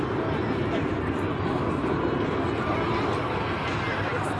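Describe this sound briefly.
Jet noise from a formation of PZL TS-11 Iskra jet trainers flying a display.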